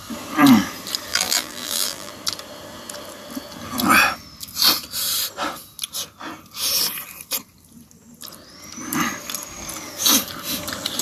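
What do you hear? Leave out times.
A person slurping spicy instant noodles and chewing them, with many wet mouth clicks and lip smacks and a few louder slurps.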